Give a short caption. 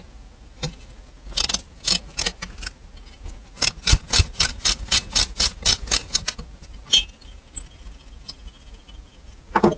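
Ratchet wrench clicking in several runs of quick, even clicks as the nuts on a small motorcycle engine's cylinder head are undone, with a few single sharp metal knocks of tools or parts being set down.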